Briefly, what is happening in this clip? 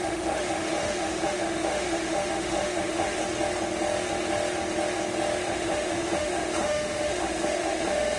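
Electric stand mixer running at a constant speed, a steady motor hum as it beats cake batter in a steel bowl.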